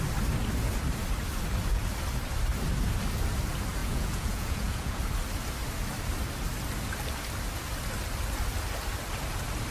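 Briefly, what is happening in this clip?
Steady rain with low thunder rumbling underneath, swelling and fading.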